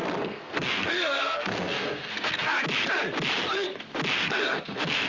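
Fight-scene soundtrack from a kung fu film: fighters' short shouts and cries over a quick run of punch and kick impact effects.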